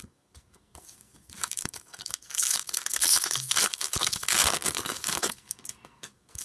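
Upper Deck hockey-card pack's foil wrapper being torn open and crinkled. It is a dense crackling that starts about a second in and stops about five and a half seconds in, followed by a few small clicks as the cards are handled.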